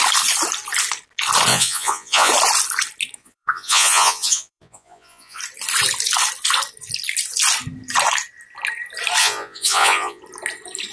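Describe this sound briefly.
Bare feet squelching in soft mud and shallow muddy water: a series of irregular wet squishes and sloshes.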